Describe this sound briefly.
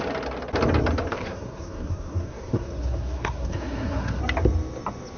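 Portable band sawmill running as its blade cuts through a maple log, a dense steady machine noise.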